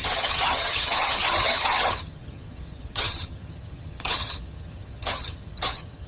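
Rustling noise for about two seconds, then a handful of short, separate mechanical whirrs or scrapes about a second apart.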